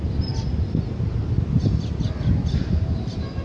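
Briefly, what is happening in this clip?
Outdoor background ambience: small birds chirping now and then over a low, steady rumble.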